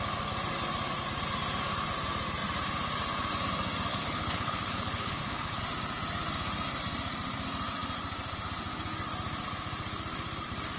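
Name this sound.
hand tractor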